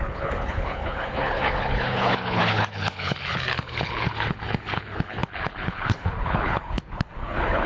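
A CAC CA-18 Mustang's V-12 Merlin engine passing low with its pitch falling as it goes by, then a rapid string of about twenty sharp bangs from airshow pyrotechnic charges going off along the runway. Near the end a broad rushing blast swells up as a large fireball goes off.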